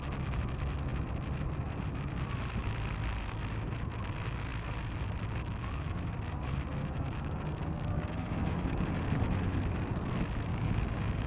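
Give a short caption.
Engine of a moving vehicle running under way, heard with steady road and wind noise on a vehicle-mounted action camera's microphone.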